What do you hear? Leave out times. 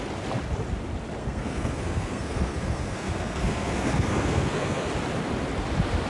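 Ocean surf breaking and washing in the shallows, a steady rushing that swells and eases with the waves.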